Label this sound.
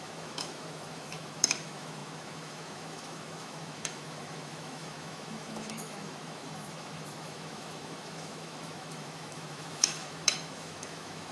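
spoon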